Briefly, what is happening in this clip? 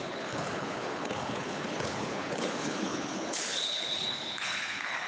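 Indoor basketball game sounds in a reverberant gym: the ball bouncing and sneakers on the court over a steady hubbub in the hall.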